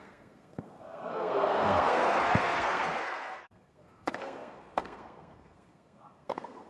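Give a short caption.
Tennis rally on a grass court.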